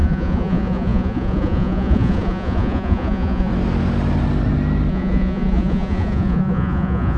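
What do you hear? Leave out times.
Can-Am Renegade 1000 ATV's V-twin engine running under way on a dirt trail, its revs rising and falling.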